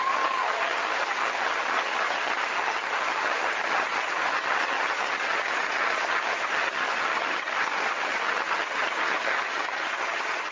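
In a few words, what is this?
applause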